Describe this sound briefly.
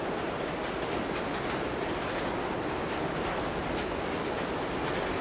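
Steady rain falling on forest foliage, an even hiss, with a few sharper drop ticks.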